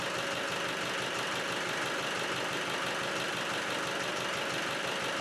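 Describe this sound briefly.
Land Rover Defender 110's freshly rebuilt diesel engine idling with an even beat.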